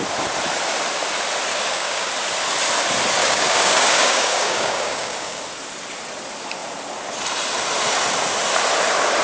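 Small sea waves breaking on a sandy beach and washing back in a steady hiss of surf, swelling louder about four seconds in and again near the end.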